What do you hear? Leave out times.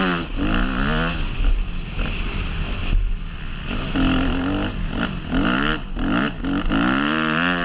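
Yamaha YZ250F motocross bike's 250cc four-stroke single-cylinder engine revving hard and dropping back again and again, as a rider runs a motocross track. Its pitch climbs and falls in repeated sweeps, with rushing noise and short knocks throughout.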